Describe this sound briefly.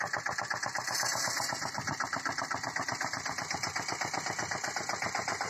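Engine of a sanedo, a home-built motorcycle-based mini tractor, running under load as it pulls a weeding bar between crop rows, with a rapid, even firing beat. It grows louder late on as the machine comes nearer.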